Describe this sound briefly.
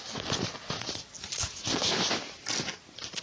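Crackling and clicking from a foil-wrapped model car being handled.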